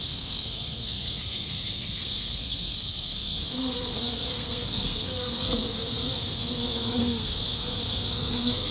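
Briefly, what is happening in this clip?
Summer insects calling. First there is a rapidly pulsing high trill.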